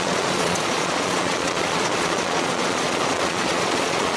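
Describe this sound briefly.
Heavy rain pouring down steadily.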